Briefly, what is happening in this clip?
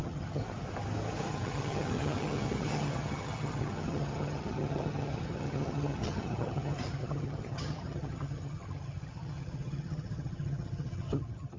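Motorcycle engine running while riding along a road, with wind and road noise and a few knocks.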